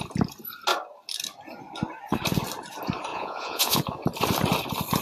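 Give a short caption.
Mountain bike being ridden over rough ground: irregular rattles, clicks and knocks from the bike over the bumps, over a steady rush of tyre and wind noise.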